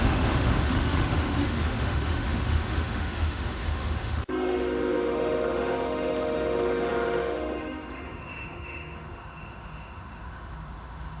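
A freight train of autorack cars rolling past with a steady low rumble of wheels on rail, cut off abruptly about four and a half seconds in. Then a CSX freight locomotive's horn sounds one long chord for about three seconds and fades away.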